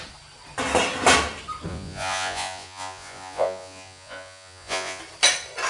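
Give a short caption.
Dishes and utensils knocking and clinking at irregular intervals.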